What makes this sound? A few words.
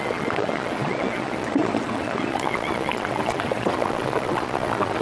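ice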